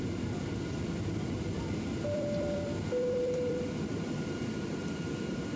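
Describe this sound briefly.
Steady rumble inside the cabin of a Boeing 737-700, its CFM56-7B engines at taxi power.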